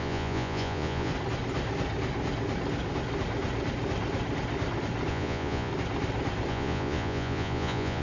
Illingmühle, Hartmannsdorf-Reichenau, Deutschland - Watersawmill Illingmühle, Erzgebirge
I used a Zoom-HC2-recorder.
20 May, 11:00